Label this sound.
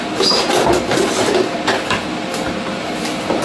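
packaging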